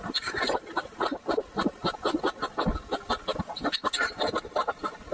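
Close-miked chewing of green grapes bitten off a skewer: a quick, irregular run of wet clicks and squelches from the mouth.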